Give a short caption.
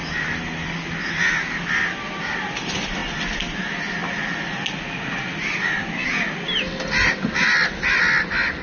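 A flock of crows cawing repeatedly.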